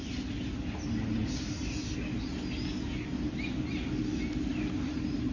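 Outdoor ambience: a steady low hum with a few faint, short bird chirps scattered through the middle.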